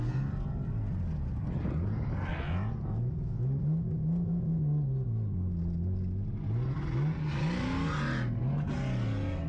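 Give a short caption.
Turbocharged Nissan RB straight-six in an R32 Skyline revving up and down over and over, running rough.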